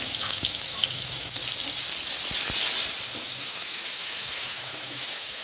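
Potato wedges sizzling in hot oil in a kadai, turned with a metal spatula that knocks against the pan about half a second in and again about two and a half seconds in.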